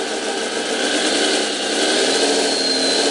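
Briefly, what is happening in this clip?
Simulated Scania V8 truck engine from the model's Servonaut sound module, idling.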